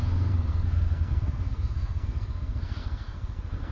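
2019 Honda CB500X's parallel-twin engine running while the bike rides along, a steady low engine pulse that is a little stronger for the first second or so and then eases off.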